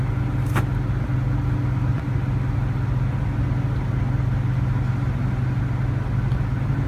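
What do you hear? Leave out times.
A Toyota Sienna minivan's engine idling steadily, heard from behind the van as a constant low hum.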